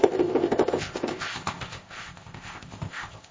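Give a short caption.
Steel trowel scraping and clicking against a tile as mortar is spread on its back, in quick short strokes.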